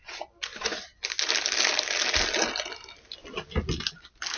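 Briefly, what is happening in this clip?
Clear plastic bag crinkling around the lens case and the cardboard box rustling as the wrapped case is lifted out.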